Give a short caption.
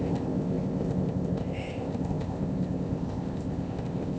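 Steady roar of an Airbus A321's engines and rushing air heard inside the cabin on final approach with flaps extended, with a thin steady hum running through most of it.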